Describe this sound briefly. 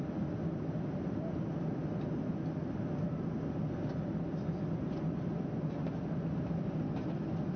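Steady in-flight cabin noise of a Boeing 747-400 with General Electric engines: a continuous low drone of engines and rushing air, heard inside the cabin at a window seat.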